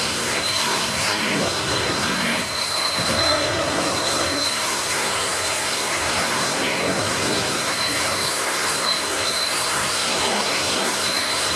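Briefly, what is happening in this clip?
Handheld electric wood planer running steadily and cutting along the edge of a curved wooden panel. It is a continuous motor noise with a thin high whine.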